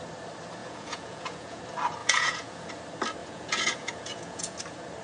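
Handling noises of a houseplant being repotted: a plastic nursery pot and potting soil scraped, rustled and clicked. The handling starts about a second in, comes in two louder bursts, and ends in a quick run of light clicks, all over a steady low hum.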